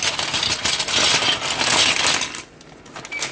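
Clear plastic zip bag crinkling as LEGO pieces are tipped out and clatter onto a wooden desk, the loudest clatter about one and a half seconds in, followed by a few light clicks as the parts settle.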